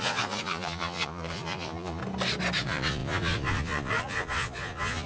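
Flat hand file rasping along the edge of a strip of red plastic tail-light lens in quick, even back-and-forth strokes, smoothing the cut edge.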